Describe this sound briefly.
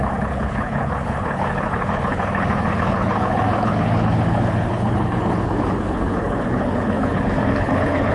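Engines of vintage double-decker buses running, idling and pulling away, the pitch rising and falling gently as they move off and manoeuvre.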